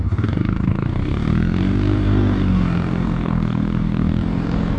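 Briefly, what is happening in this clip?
ATV engine running under load, its revs rising and falling again and again as the quad is ridden through ruts and mud puddles, with some clattering.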